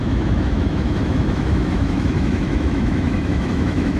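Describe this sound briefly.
Freight train of tank cars and covered hoppers rolling past: a steady rumble and clatter of wheels on rail.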